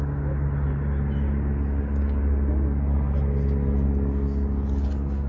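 Steady low drone of a distant engine, holding several even humming tones without change, over a low rumble.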